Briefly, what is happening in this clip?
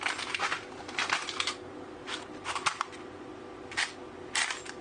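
Metal hex keys clinking and rattling in a plastic box as a hand rummages through them.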